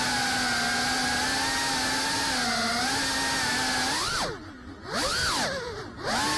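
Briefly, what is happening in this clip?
Cinewhoop FPV drone's brushless motors and propellers whining at a fairly steady pitch, close-up on the drone's own camera.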